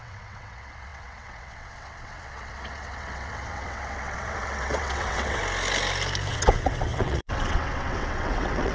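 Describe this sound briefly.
Dacia Duster SUV driving slowly along a snowy track, its engine running steadily with tyre noise through fresh snow, growing louder as it comes closer.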